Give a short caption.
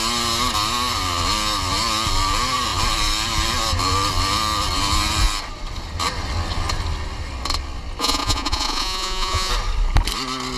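1981 Yamaha YZ250's single-cylinder two-stroke engine revving up and down hard at race pace.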